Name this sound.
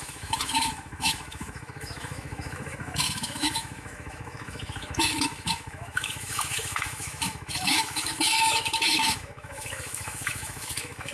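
water splashing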